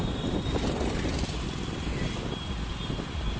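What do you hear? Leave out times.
Steady wind rumble on the microphone over road and traffic noise, recorded from a moving vehicle on a highway as motorcycles and a scooter pass close alongside.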